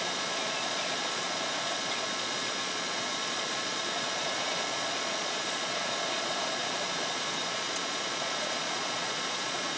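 Steady low hiss with a faint electrical hum, the recording's background noise, with no other sound.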